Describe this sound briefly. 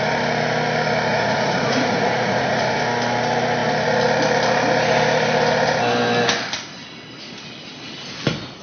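Tilt-head stand mixer running steadily while mixing cake batter.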